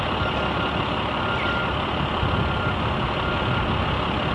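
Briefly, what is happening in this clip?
Industrial site ambience of distant heavy machinery running steadily, with a vehicle's reversing beeper sounding in short repeated beeps for stretches.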